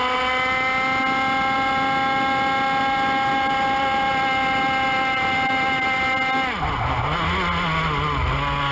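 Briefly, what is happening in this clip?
IAME X30 two-stroke kart engine heard onboard at racing speed.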